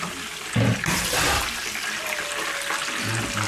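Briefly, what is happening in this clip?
Food frying in oil in a pan on a gas stove, a steady sizzle.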